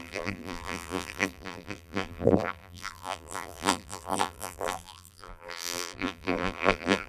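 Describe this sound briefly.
A person chewing a mouthful of beef large intestine (daechang) close to the microphone: a dense run of small clicks and crunches, with a few brief pauses.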